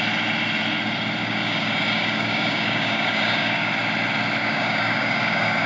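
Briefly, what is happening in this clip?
Allis-Chalmers 4W-220 articulated four-wheel-drive tractor's turbocharged six-cylinder diesel running steadily under load, pulling a 16-row corn planter.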